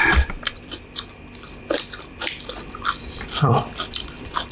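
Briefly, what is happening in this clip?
A person chewing a mouthful of stir-fried instant noodles close to the microphone, with many small wet mouth clicks.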